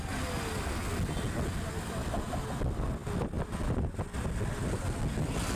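Loud wind buffeting the microphone while riding a two-wheeler at speed, mixed with road and engine noise, a heavy rumble with a fluttering level.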